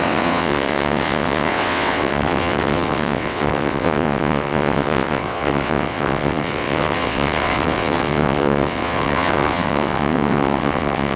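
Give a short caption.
Helicopter overhead, its rotor and engines running loud and steady: a fast rotor chop under a dense rush of noise.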